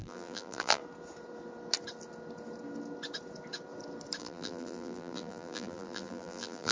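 Scattered small clicks and taps of hand tools and small metal parts being handled and set down on a wooden workbench, over a faint steady hum.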